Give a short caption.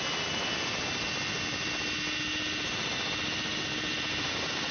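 Hydraulic wall saw running its large diamond blade through concrete.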